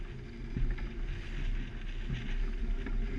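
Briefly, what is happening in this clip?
A small sailboat under way heeled over: water rushing and splashing along the hull, with wind rumbling on the rail-mounted camera's microphone.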